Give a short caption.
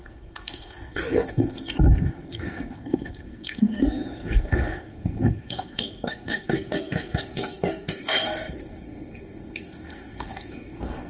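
A man chewing noodles, with a metal fork clinking and scraping against a glass bowl.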